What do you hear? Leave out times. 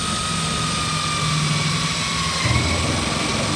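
Cordless drill running steadily as it drives a screw into a sheet-metal patch panel, its whine sagging slightly in pitch under load.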